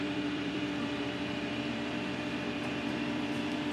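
Flatbed tow truck running: a steady mechanical hum with a constant low whine.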